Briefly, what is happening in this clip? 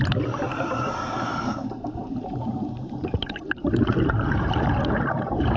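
Scuba diver breathing through a regulator underwater.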